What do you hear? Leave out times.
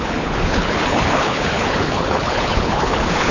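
Steady wash of small waves in shallow water at a beach, with wind on the microphone.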